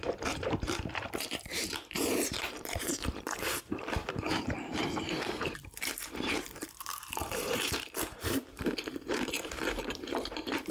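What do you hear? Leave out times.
Mukbang eating sounds: a man slurping and chewing mouthfuls of black-bean-sauce noodles, with wet smacking and crunching clicks in quick succession.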